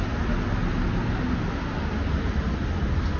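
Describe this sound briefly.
Car traffic passing on a city street: engine and tyre noise over a steady low rumble.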